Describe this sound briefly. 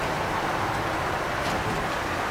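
Steady road traffic noise from a street, with a few faint footsteps.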